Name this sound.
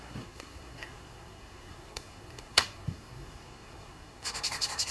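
marker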